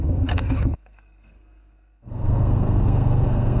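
Harley-Davidson Street Bob 114 Milwaukee-Eight V-twin idling, with a phone camera shutter click about half a second in. The sound then drops out for about a second, and a little past two seconds the engine comes back running steadily under way, with a rush of wind noise.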